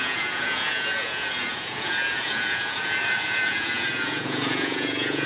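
Steel cleaver blade being sharpened by rubbing it back and forth on a brick: a continuous gritty scraping.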